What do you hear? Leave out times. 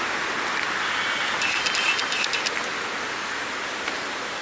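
Outdoor park ambience.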